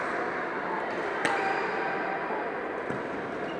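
Badminton rackets striking shuttlecocks: sharp, crisp hits about every second and a half, the loudest about one and a half seconds in, with a fainter one near three seconds. The hits ring in a large sports hall over a steady background din of play.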